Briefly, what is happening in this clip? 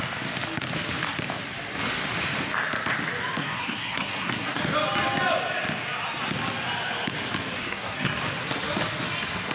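Several basketballs being dribbled on a gym floor at once: a dense, continuous patter of overlapping bounces, with children's voices over it at times.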